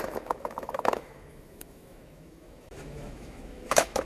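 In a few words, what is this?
shopping basket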